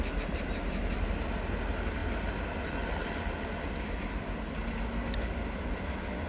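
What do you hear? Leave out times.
A two-car Mugunghwa-ho train hauled by a diesel locomotive is running away along the track, a low rumble that slowly fades.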